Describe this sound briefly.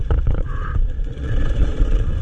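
Enduro motorcycle engine revving up and down over and over as the bike is ridden hard along a rough dirt trail, with clattering and scraping from the bike over the bumps.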